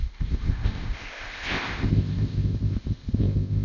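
Wind buffeting the microphone in an uneven low rumble, with the soft hiss of a small wave washing up a sandy shoreline a little before halfway.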